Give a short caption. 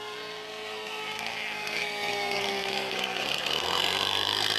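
Radio-controlled model airplane's 31cc Ryobi two-stroke gas engine spinning a 16x8 three-blade propeller in flight.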